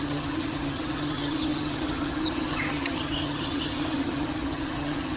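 Street ambience: a constant steady hum under a noisy background, with small birds chirping faintly now and then. Two sharp clicks, one right at the start and one about three seconds in.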